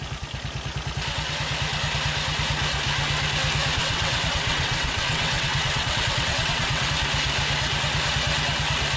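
Matchless G3L WD's single-cylinder engine running at a steady idle with an even beat, with a steady high-pitched noise over it from about one and a half seconds in until near the end. This is the strange transmission noise from the Burman CP gearbox, which the owner traced to the main shaft bearing rotating in its housing.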